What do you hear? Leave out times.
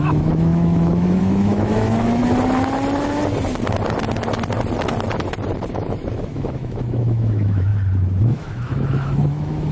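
Honda S2000's four-cylinder engine heard from the open-top cabin under hard acceleration on track. The revs climb and drop repeatedly with each pull and gearshift.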